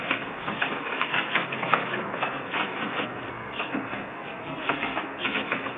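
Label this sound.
clicking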